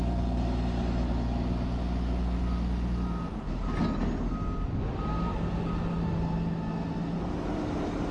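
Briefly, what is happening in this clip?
Fendt tractor's diesel engine running under load, its pitch rising and falling as it pushes and packs corn silage on the pile.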